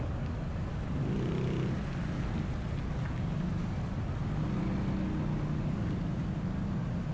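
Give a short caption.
Heavy road traffic passing close by: cars, pickup trucks, a van and motorcycles, engines running steadily.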